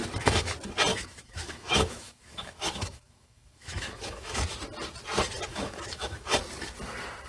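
A shop rag rubbing and scraping over a brake hose fitting and the metal brake lines around it, with small irregular knocks and scuffs and a brief lull a little before halfway.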